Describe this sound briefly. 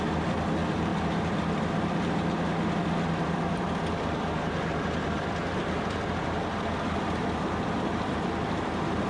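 A John Deere F932 front mower's engine running steadily at high speed with the machine standing still.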